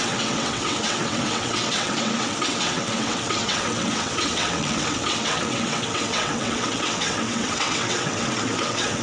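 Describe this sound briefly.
Two-colour offset printing machine running steadily while printing non-woven carry bags: a continuous, even mechanical rushing noise with a faint steady hum underneath.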